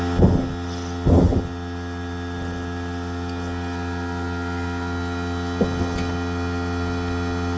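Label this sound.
electrical hum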